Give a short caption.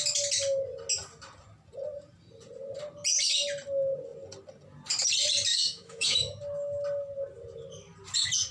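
Birds calling.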